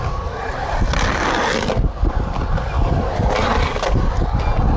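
Skateboard wheels rolling and carving around a concrete bowl, with a steady low rumble and two longer rough scraping surges, about a second in and again around three and a half seconds in.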